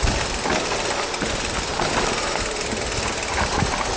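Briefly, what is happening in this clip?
Electric mountain bike ridden down a wet, rooty dirt trail: a continuous low rumble from the tyres on the ground, broken by frequent clattering knocks as the bike hits roots.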